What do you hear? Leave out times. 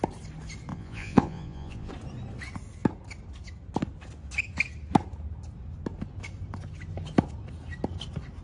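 Tennis balls struck with rackets in a fast volley rally on an outdoor hard court.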